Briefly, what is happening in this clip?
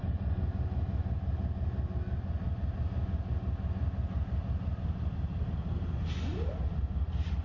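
Diesel-electric freight locomotives, one of them a Tier 4 EMD SD70ACe-T4, running at low speed with a deep, steady engine rumble.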